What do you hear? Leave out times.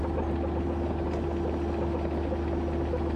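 Bobcat E26 mini excavator's diesel engine running steadily under digging load, with a constant whine over its low hum, as the bucket scrapes up leaves and gravel.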